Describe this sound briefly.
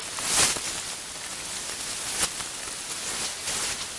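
Steady hiss with a few sharp clicks and crackles scattered through it.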